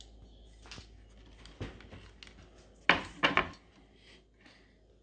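Kitchen utensils being handled on a cutting board: scattered light clicks and knocks, then a quick run of four or five louder clatters a little past halfway, as an apple is set down and a metal apple wedger is picked up.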